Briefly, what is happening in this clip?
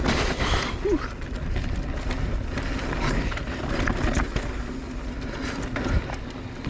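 2021 Mondraker Crafty Carbon R electric mountain bike descending a trail: knobby tyres rolling over dirt and rock, with frequent knocks and rattles from the bike. Wind rumbles on the microphone.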